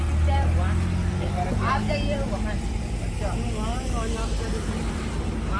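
A small hatchback car's engine running steadily close by, a low even hum, with children's voices faintly over it.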